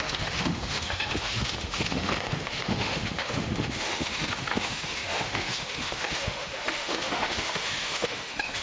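Old asphalt shingles being torn off a roof with roofing shovels: irregular scraping and clattering knocks of the tools against the roof, over a steady noisy background.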